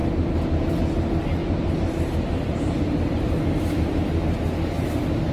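Steady low rumble of large ship machinery, with a deep drone and a couple of fainter steady hums above it.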